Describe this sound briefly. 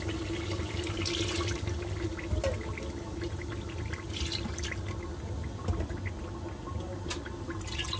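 Blended chilli being ladled from a steel bowl into an aluminium cooking pot: quiet pouring and dripping of liquid.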